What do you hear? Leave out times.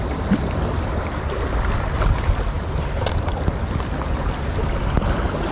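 Steady wind noise rumbling on the microphone over a wash of sea water, with a few small knocks.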